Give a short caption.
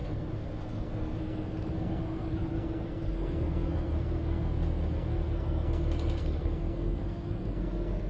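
Scania K230UB city bus heard from inside the cabin: its Scania DC9 five-cylinder diesel and ZF Ecomat six-speed automatic running with a steady whine over a low rumble that swells and eases. The interior fittings rattle and creak.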